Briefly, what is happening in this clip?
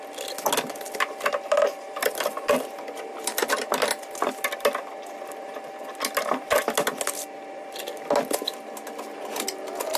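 Irregular metallic clanks, taps and scrapes from a steel pry bar levering on a car's rear suspension to work an old coil spring out of its seat, with a few louder knocks.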